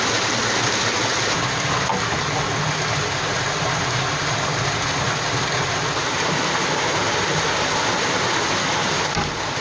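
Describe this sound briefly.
Hammer blows on bamboo.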